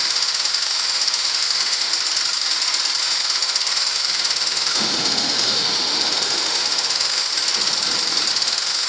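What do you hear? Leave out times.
Large hand-held power tool running continuously, a loud steady machine noise with a strong hiss.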